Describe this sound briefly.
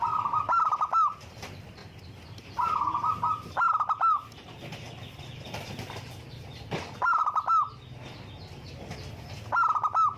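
Zebra dove (perkutut) singing.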